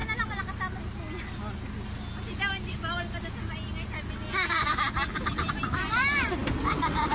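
Several people chatting in a van over the steady low hum of its idling engine, with a low thump near the end.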